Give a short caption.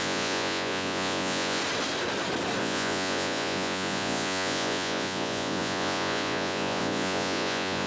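A CSX freight train's cars rolling past at a steady level, their wheels clicking over the rail joints.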